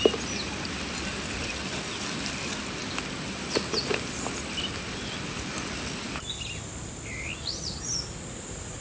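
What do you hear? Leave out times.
Food sizzling and frying in a hot wok over a wood fire.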